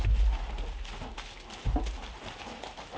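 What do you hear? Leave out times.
Axe splitting firewood on a wooden chopping block.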